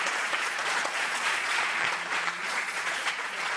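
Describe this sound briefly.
Audience applauding.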